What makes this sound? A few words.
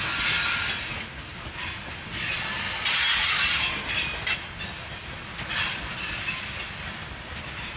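train wheels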